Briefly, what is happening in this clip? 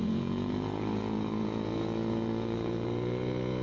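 Honda Vario 110 carburettor scooter's single-cylinder four-stroke engine, heard through an AHM standard racing exhaust while riding.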